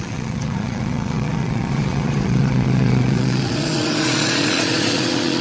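Small petrol engine of a pressure washer running steadily. About three and a half seconds in, the engine note changes and a steady hiss of water spray from the wand joins it.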